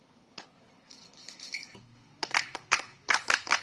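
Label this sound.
hand clapping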